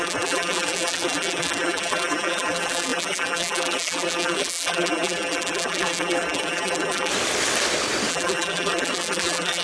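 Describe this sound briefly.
Steady rushing of running water, with a few sharp clicks and a short scrape as a knife cuts into the top of a pumpkin around its stem.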